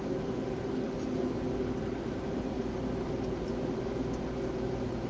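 Steady whir of server-room equipment fans and air conditioning, with a few faint clicks near the end.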